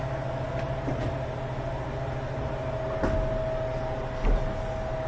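Steady hum of a running True commercial refrigerator, with two thumps a little over a second apart, the second louder, as the cabinet is pulled out from the wall.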